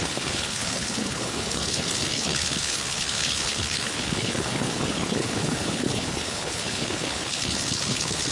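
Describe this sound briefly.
Tiger Moth biplane's four-cylinder Gipsy Major engine and propeller running steadily at climb power just after take-off.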